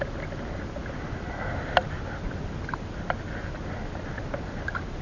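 A few sharp ticks and faint water sloshing as hands handle a caught fish in a water-filled collapsible fish bucket, over a steady background hiss.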